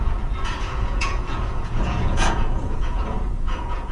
a pair of contact microphones and geopgone on a single fence wire in a field
Utenos apskritis, Lietuva, December 2020